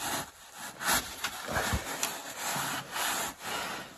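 Wad of paper towel scrubbed back and forth over an oily steel crossmember, a run of short rubbing strokes as spilled transmission fluid is wiped up.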